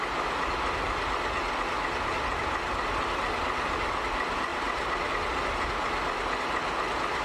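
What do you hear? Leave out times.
Diesel locomotive's engine running steadily close by.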